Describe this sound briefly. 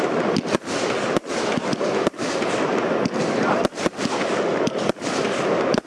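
Firework batteries firing aerial shots in a rapid, unbroken series, a stream of launches and bursts overlapping one another.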